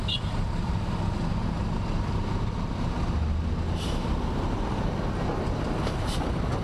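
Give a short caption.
Steady low rumble of heavy diesel earthmoving plant, an excavator and an articulated dump truck, running without a break.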